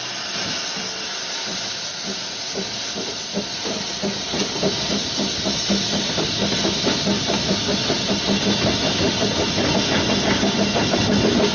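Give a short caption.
Baldwin WD778 narrow-gauge 4-6-0 tank steam locomotive heard close up from the footplate: steam hissing.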